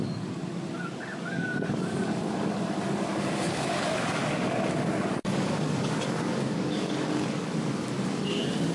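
A motor vehicle engine running steadily amid road traffic noise, a little louder from about three and a half seconds in.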